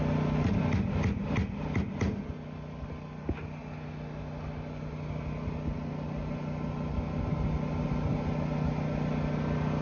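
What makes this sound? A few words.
hammer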